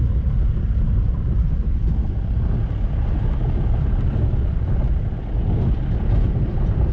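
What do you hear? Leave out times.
A moving vehicle running with a steady deep rumble.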